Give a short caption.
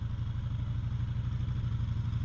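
Cruiser motorcycle's engine running at low speed, a steady low rumble.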